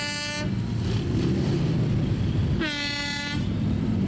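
Two toots of a vehicle horn, each under a second, about three seconds apart, over the steady low rumble of a procession of motorcycles riding past.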